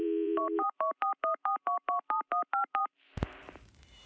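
A telephone dial tone, then a quick run of about a dozen touch-tone keypad beeps, about five a second, as a number is dialled. A short thud and hiss follow near the end.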